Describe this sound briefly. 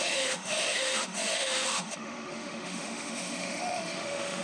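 Hand turning tool hollowing the inside of a wooden cup spinning on a wood lathe: a continuous cutting and scraping noise over a steady tone from the lathe, broken by short pauses as the tool is lifted.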